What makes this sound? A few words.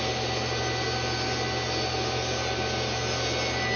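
table saw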